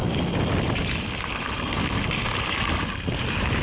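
Wind buffeting a GoPro action camera's microphone as a mountain bike rolls along a forest singletrack, with tyre noise on the dirt and scattered small clicks and rattles from the bike.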